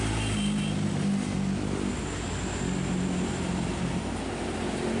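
Diesel truck engines passing on a highway: a steady, loud engine drone whose pitch shifts now and then, over road and traffic noise.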